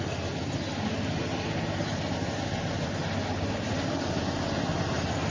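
Motor vehicle engine idling steadily, with street noise around it.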